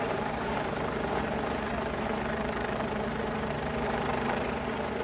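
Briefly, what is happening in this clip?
Helicopter flying low overhead, its rotor and turbine running steadily.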